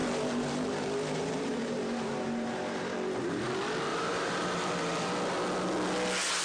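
Dragster's V8 engine at full throttle, launching off the line and running away down the drag strip. Its pitch climbs, holds, then dips and climbs again about three seconds in at the gear change. A loud rush of noise comes near the end.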